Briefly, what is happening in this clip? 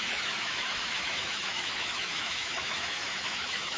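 Heavy hailstorm.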